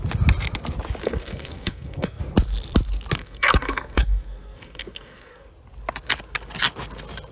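Hand tool striking rock: a quick series of about seven sharp, clinking strikes over two and a half seconds, several with a brief ring, followed after a short pause by lighter taps.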